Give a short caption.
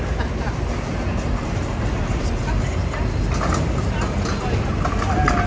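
Busy city street ambience: a steady low rumble of traffic with buses and cars going by, mixed with the voices of passers-by talking.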